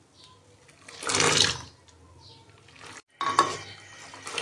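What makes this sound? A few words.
milk pouring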